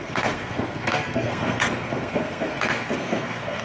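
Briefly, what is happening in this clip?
Gunfire aimed at a police helicopter, with the helicopter's rotor and engine running.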